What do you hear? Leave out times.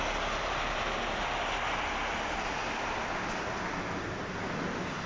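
Boeing 787-10 airliner's Rolls-Royce Trent 1000 turbofans running at low thrust as it rolls along the runway after landing.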